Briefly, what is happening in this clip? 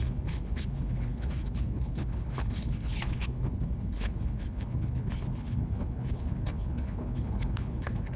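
Two paper strips being folded over each other by hand into a concertina: soft crinkles and crisp little crease clicks at an irregular pace, over a faint low room hum.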